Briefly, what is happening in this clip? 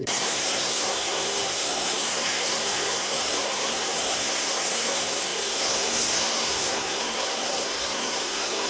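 Central Machinery benchtop belt sander running steadily while the zebrawood handle scales of a pocket knife are sanded down on its belt.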